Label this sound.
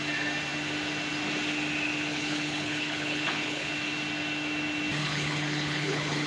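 boring machine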